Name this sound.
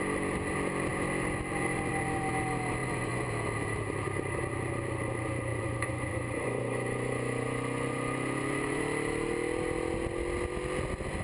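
motorcycle engine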